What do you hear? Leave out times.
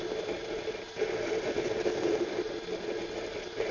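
Mini metal lathe running with a steady hum while the cutting tool scrapes away at aluminium bolt stock as the carriage is fed by hand.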